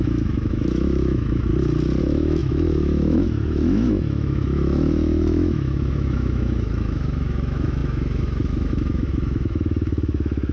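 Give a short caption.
Motorcycle engine running steadily under way, with rattling and clatter from the ride.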